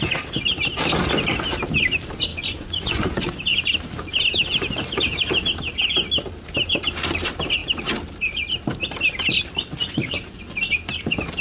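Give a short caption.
A brood of Wyandotte chicks peeping continuously, many short high chirps overlapping, with light ticks and rustles from the wood-shavings bedding.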